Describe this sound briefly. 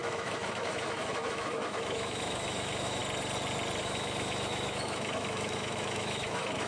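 UME15 mini excavator's engine running steadily while its hydraulics work the boom and a homemade forklift-tine attachment, the engine note shifting a few times as the hydraulics take load.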